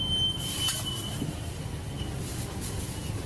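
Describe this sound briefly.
Kitchen clatter at a doner kebab stand: scattered clinks and knocks of metal utensils and trays, with some sizzling, over a steady low hum.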